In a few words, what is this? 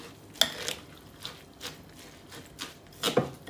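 spoon in bowl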